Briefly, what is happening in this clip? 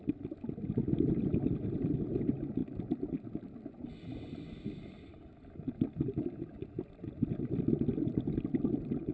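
Scuba diver's regulator breathing, heard underwater.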